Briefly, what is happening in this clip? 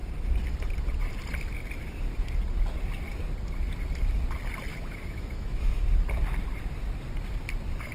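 Kayak paddling on calm water: the paddle blades dip and pull through the water again and again, with small splashes and drips falling from the blades, over a steady low rumble.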